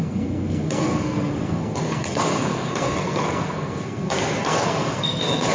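Badminton rackets striking a shuttlecock in a doubles rally: a string of sharp hits roughly a second apart, over a steady low hum.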